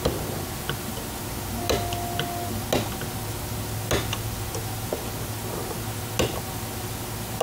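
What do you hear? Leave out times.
A sharp pick punching holes through a thin FEP film at the screw holes of a metal vat frame.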